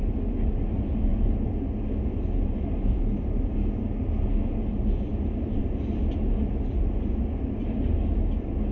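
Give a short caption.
Train running at speed across a truss bridge, a steady low rumble of wheels on rails.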